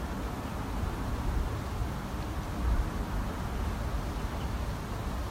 Foley, Village, Birds, Ruster
Bird, Birds, Distant, Nature, Ruster, Soundscape, Village